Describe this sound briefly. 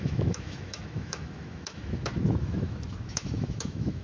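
Claw hammer striking nails into a wooden table frame.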